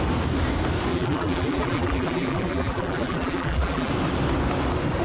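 Steady rumble of a vehicle in motion with road noise, heard while travelling along a street.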